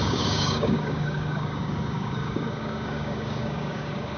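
Fishing boat's motor running steadily with a low, even hum; a hiss stops about a second in.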